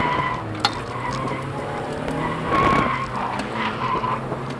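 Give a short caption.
A sports car's engine revving up and down as it is driven sideways through drifts, heard from inside the open cockpit.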